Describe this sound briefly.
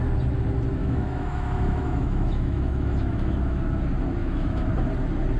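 Massey Ferguson 6180 tractor's diesel engine with a straight-pipe exhaust, pulling along at road speed, heard from inside the cab.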